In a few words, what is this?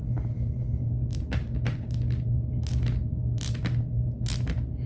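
caulking gun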